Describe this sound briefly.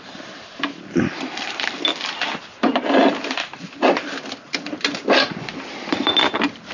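Ceramic packing material being stuffed and pressed into a cut-open steel Flowmaster muffler case.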